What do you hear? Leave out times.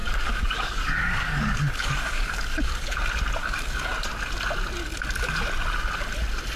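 Swimming-pool water sloshing and splashing around swimmers, with scattered small splashes.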